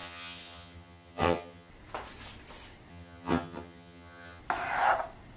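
Kitchen utensils being handled: three separate sharp knocks spread over a few seconds, then a short scrape near the end.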